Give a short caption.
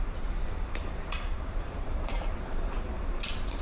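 Close-miked eating sounds: scattered clicks and crunchy bites as food is chewed, and a metal fork tapping a tray, over a steady low hum.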